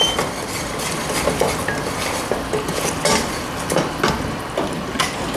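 A wooden spatula stirring and scraping caramel sauce in a small stainless steel saucepan, with irregular knocks of the spatula against the pan; the two sharpest knocks come about three and five seconds in.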